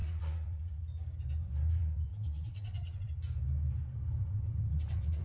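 Dairy goats bleating, with a few sharp clicks of loose metal screws being handled and a steady low hum underneath.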